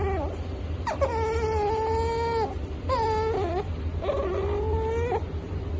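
Pet otter vocalising while its chin is scratched: a string of about five drawn-out whining calls, each held steady and then dropping in pitch at the end, the second the longest at about a second and a half, and the last a brief squeak near the end.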